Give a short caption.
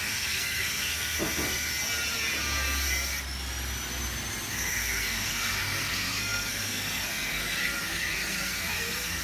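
An electric grinder working metal.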